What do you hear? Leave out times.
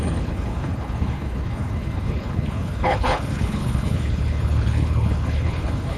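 Street traffic.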